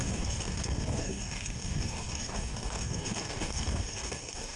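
Bicycle rattling and knocking over a rough, muddy stone track at speed, with tyre rumble and irregular clicks and knocks from the frame and components.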